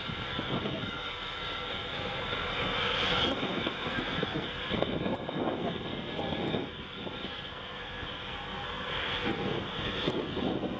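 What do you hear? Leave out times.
Steady low drone of a large container ship's machinery as it passes close by, with wind gusting on the microphone.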